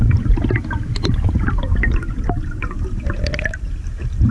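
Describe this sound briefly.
A scuba diver breathing through a regulator underwater.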